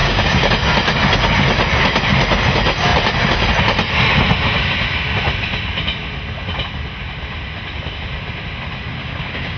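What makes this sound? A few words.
train horn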